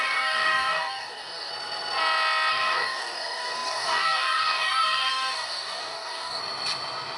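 Sound decoder in an HO-scale Santa Fe diesel locomotive model sounding its multi-chime air horn: a long, a short and a long blast, finishing the long-long-short-long grade-crossing signal as the train nears a road crossing. After the last blast, the model's diesel engine sound runs on steadily, with a small click about six and a half seconds in.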